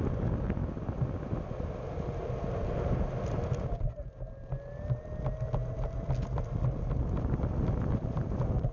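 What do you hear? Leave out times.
A Onewheel XR riding on asphalt at around 20 mph and slowing: wind buffeting the microphone over tyre rumble, with a faint steady whine from the hub motor.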